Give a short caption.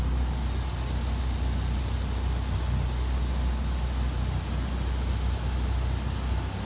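Cabin noise of a light aircraft in flight with its doors off: a loud, steady engine drone with wind rushing through the open cabin.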